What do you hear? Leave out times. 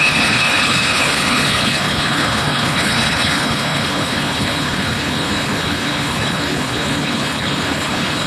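Radio-controlled model ship's motors and propellers running at high power, a steady whine with a high tone that fades as the boat moves away.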